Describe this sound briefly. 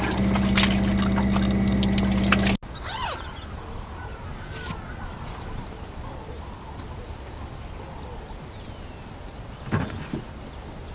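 Camper's outdoor handheld shower spraying water.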